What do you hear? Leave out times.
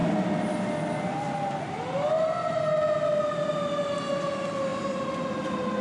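Fire engine's warning siren.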